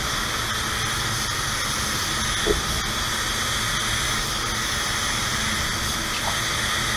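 Gravity-feed spray gun spraying base coat, its air giving a steady hiss.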